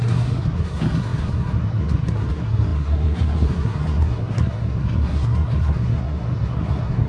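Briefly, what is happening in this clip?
Scania OmniDekka double-decker bus heard from the upper deck while driving: the diesel engine's steady low drone shifting in pitch, with rattles and clicks from the bodywork.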